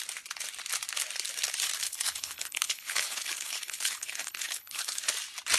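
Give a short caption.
Plastic crinkling and rustling as a diamond painting canvas in its protective plastic film is handled and folded back up for its packaging.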